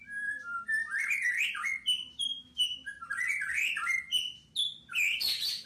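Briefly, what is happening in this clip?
Caged black-tailed white-rumped shama singing loudly.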